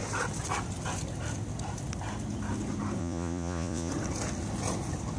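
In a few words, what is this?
dog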